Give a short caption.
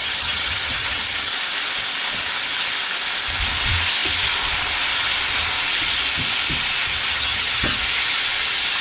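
Food sizzling steadily in a frying pan on the stove, with a few short dull knocks in between.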